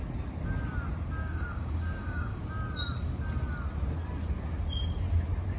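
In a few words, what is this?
bird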